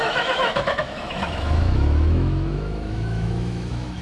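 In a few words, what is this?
car engine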